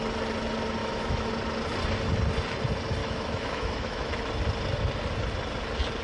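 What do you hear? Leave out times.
Electric subway train running on the line.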